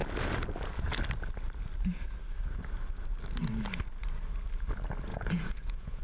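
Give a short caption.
Ocean sounds on a windy outdoor microphone.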